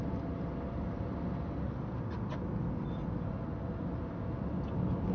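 Steady low rumble of engine and road noise inside a moving Suzuki car's cabin.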